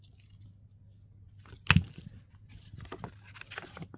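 Crumpled paper being handled in and around an opened plastic Easter egg: one sharp crackle about two seconds in, then a few faint crinkles and clicks.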